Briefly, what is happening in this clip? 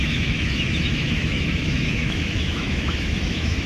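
Outdoor ambience of many small birds chirping continuously over a low steady rumble.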